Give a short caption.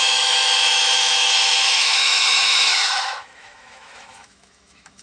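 Milling machine end mill cutting through a pattern-welded Damascus steel ring blank to size its hole.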